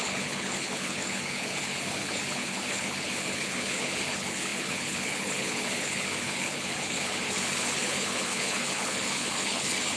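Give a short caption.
Steady background noise, an even hiss with a low hum and no distinct events.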